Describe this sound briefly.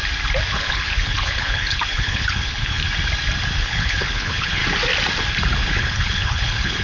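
Small lake waves gently lapping and ticking against a canoe, under a faint low wind rumble on the microphone.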